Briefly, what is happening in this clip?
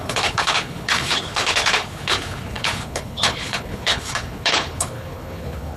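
Two metal spatula blades chopping and scraping a pile of vegetables, egg and meat on a hot flat metal griddle.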